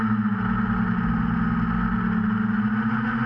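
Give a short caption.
QAV400 quadcopter's four brushless motors and 8-inch props running in fast flight, heard from the onboard camera.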